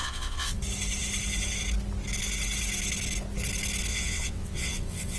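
Paper blending stump rubbing graphite shading into drawing paper, a soft scratchy hiss of back-and-forth strokes coming in runs with short pauses between them.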